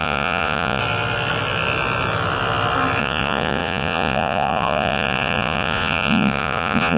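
Corded electric pet clippers running with a steady hum during a puppy's trim, with a few faint short sounds around the middle and near the end.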